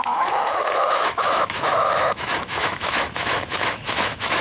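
White Leghorn hens pecking treats out of a hand-held plastic snack bag: a fast, irregular run of sharp taps, about four a second, with crinkling of the plastic.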